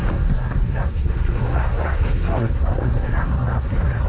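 Indistinct chatter of several people talking across the water, over a steady low rumble of wind on the microphone.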